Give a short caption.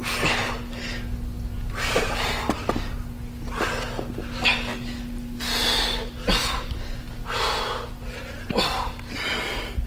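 A man breathing hard.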